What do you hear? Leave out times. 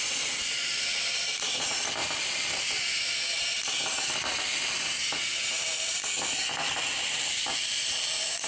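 Clockwork mainspring motor of a PLATZ wind-up Blue Impulse T-4 acrobatic toy plane, whirring as its gears unwind.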